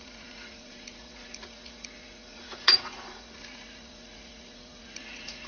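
Steady electrical hum with a few faint ticks, and one sharp click about two and a half seconds in.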